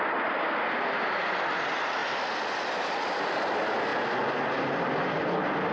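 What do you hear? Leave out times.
A formation of nine BAE Hawk T1 jets, each with a single turbofan, passing low overhead.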